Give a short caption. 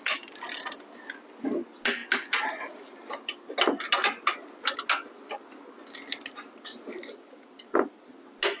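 Click-type torque wrench ratcheting and clicking as cylinder head bolts are tightened to 40 ft-lb, with metallic clinks of the socket and wrench.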